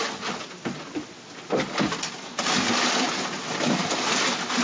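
Items being handled in a cardboard shipping box: two sharp knocks about two seconds in, then rustling of paper and cardboard as the box is rummaged through.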